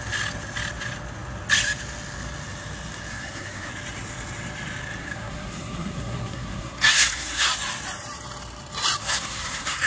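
Radio-controlled Arrma Infraction truck driven on asphalt: a steady electric-motor whine with tyre noise, and a few short sharp scrapes as it reverses and tries to spin round.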